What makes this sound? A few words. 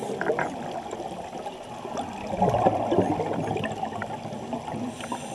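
underwater noise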